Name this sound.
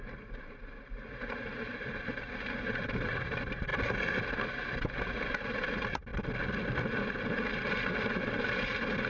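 motorcycle engine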